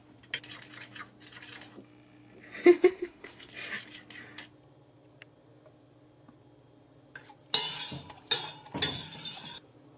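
Chopsticks beating eggs in a ceramic bowl, clinking quickly against its sides, then metal utensils clattering and scraping in a stainless steel pot, loudest about seven and a half seconds in.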